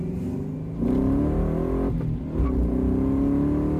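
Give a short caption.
Modified 1996 Ford Mustang GT's 4.6-litre V8, with cams, shorty headers and a Magnaflow H-pipe exhaust, heard from inside the cabin. It cruises steadily with road noise.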